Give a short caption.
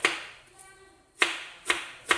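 A kitchen knife chopping fresh bamboo shoots into thin strips on a plastic cutting board.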